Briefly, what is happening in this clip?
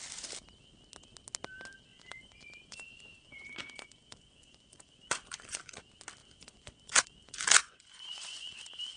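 Twigs snapping and dry brush crunching underfoot in scattered cracks.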